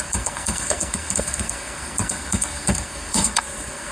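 Computer keyboard being typed on: soft, irregular key clicks, with one louder click about three and a half seconds in.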